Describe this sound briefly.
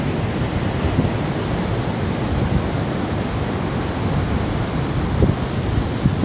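Wind buffeting the microphone, a steady rush with irregular low gusts, over the wash of ocean surf.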